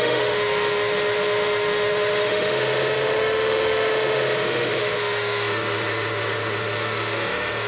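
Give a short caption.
Mud truck's engine held at steady high revs as it churns through a deep mud pit on oversized tires.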